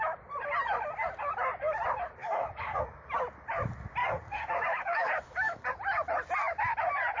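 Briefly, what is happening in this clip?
A dense, unbroken chorus of many overlapping animal calls, like a flock calling together.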